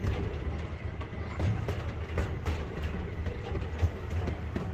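Miniature ride-on train running along its track, a steady rumble with irregular clicks of the wheels over the rail.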